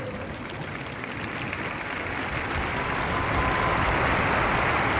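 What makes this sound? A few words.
crowd applause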